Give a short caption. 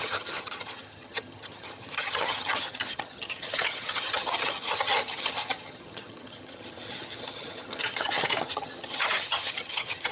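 Stiff cardstock rustling and crackling as hands fold, press and turn a paper gift box, in three spells of handling with quieter pauses between.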